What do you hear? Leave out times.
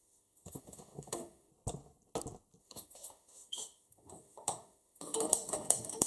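Sharp, irregular clicks of a hand-held gas lighter and the stove's gas burners being lit, mixed with knocks from clay pots being handled on the stove.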